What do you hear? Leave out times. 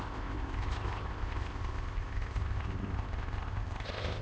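Tractor's diesel engine idling steadily just after a cold start.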